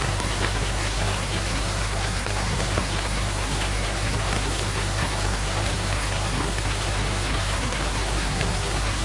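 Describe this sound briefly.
Steady hiss with a low, even mains hum, no other sound: the background noise of an old video transfer.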